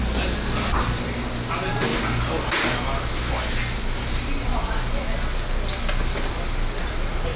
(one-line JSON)
{"title": "大竹黃昏市場, Luzhu Dist., Taoyuan City - evening market", "date": "2017-08-01 16:20:00", "description": "Traditional evening market, traffic sound", "latitude": "25.02", "longitude": "121.26", "altitude": "75", "timezone": "Asia/Taipei"}